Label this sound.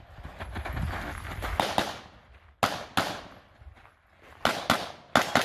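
pistol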